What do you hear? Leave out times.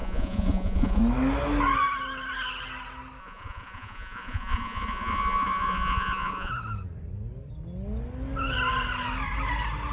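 Mazda RX-8's rotary engine revving hard and held high, its pitch dipping and climbing again several times, while the tyres squeal in three long stretches as the car spins donuts, laying down tyre smoke.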